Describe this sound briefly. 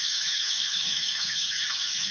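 Steady, high-pitched drone of an insect chorus, unbroken throughout.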